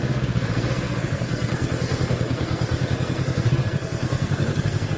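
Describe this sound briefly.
Honda CB500X parallel-twin engine running as the bike is ridden. It is a steady low hum, with the revs rising and falling a few times.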